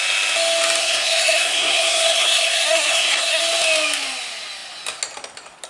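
Electric hand mixer whipping fresh cream in a glass bowl: a steady motor whine that glides down and stops about three and a half seconds in, followed by a few light clicks and knocks. The cream is being whipped to a slightly soft firm-peak stage.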